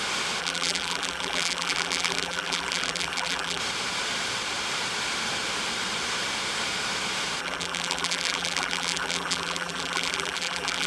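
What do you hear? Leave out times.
Steady noise of a car driving, heard from inside the cabin: an even hiss of road, engine and air noise that hardly changes.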